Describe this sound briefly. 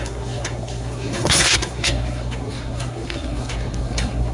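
Howard Miller Jennison triple-chime wall clock ticking steadily, close up, over a low steady hum.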